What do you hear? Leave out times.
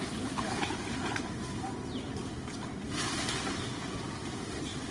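Leaves and thin branches rustling in bursts.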